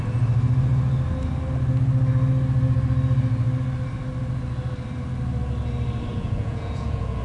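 Low, steady engine rumble of a vehicle, swelling twice in the first few seconds and easing off after about four seconds, with a faint steady higher tone above it.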